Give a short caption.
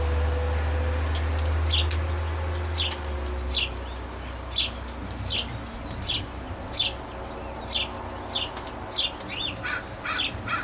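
Birds chirping outdoors.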